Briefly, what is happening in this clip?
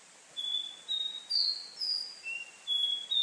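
A caboclinho, a Sporophila seedeater, singing.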